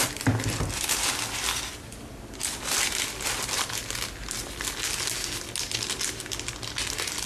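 Packaging crinkling and rustling as a camera accessory packet is handled and opened, in short irregular crackles with a brief lull about one and a half seconds in. A soft knock comes just after the start.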